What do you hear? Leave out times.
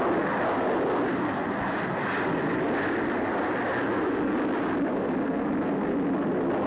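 Jet noise from the de Havilland DH.110's two turbojets at take-off power as it lifts off and climbs away, a steady, dense rushing sound. It is dull and without treble, as on an old newsreel soundtrack.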